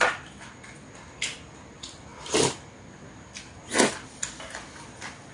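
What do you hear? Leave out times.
Close-up eating sounds of a man eating bibimbap.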